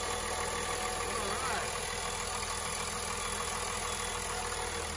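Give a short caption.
Cummins 5.9 24-valve inline-six turbo diesel idling steadily, freshly started.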